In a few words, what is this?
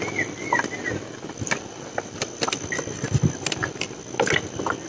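fishing tackle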